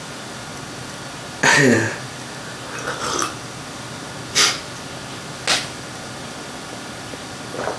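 Mouth sounds of someone drinking water from a glass: a loud sip with a short throaty 'mm' about one and a half seconds in, then a few quieter sharp lip smacks and clicks spaced out over the rest.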